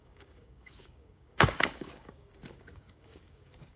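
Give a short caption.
An axe splitting black locust firewood on a chopping block.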